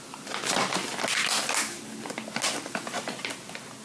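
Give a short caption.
Dry-roasted, sesame-coated chickpeas crunching as they are chewed close to the microphone.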